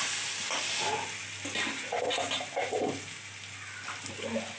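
Spiced potatoes and onion sizzling in a metal kadai while a metal spatula scrapes and knocks against the pan, stir-frying the masala down (kosha). A run of sharp clinks and scrapes comes about two to three seconds in, over a soft sizzle.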